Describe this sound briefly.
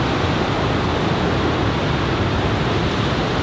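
Ocean surf from chest-high typhoon swell.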